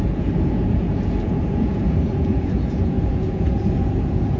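Madrid Metro Serie 7000 train running through a tunnel, heard from inside the carriage: a steady low rumble with no change in level.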